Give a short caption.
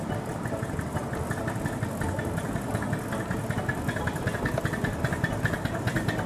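Ridable scale model train passing close by: a rapid, even chugging that grows louder.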